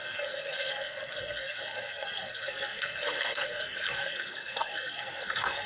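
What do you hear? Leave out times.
Small household items handled and set down on a counter: scattered light clicks and knocks, with the rustle of plastic packets, over a steady background hum.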